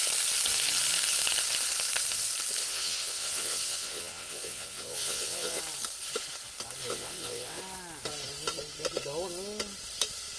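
Meat hitting hot oil in a steel pot sizzles loudly just after the start. The sizzle slowly eases as the meat is stirred with a ladle that taps and scrapes against the pot, most often near the end.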